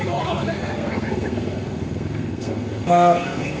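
A motorcycle engine running steadily at low revs under crowd chatter, with a man's loud voice cutting in about three seconds in.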